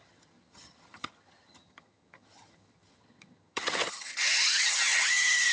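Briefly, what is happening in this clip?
Electric drill with a masonry bit boring holes into a concrete wall for sleeve anchors, its motor pitch dipping and recovering as the bit bites.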